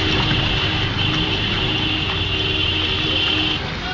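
Vehicle engines running on a muddy mountain track, with a low rumble under a steady high-pitched whine that cuts off shortly before the end.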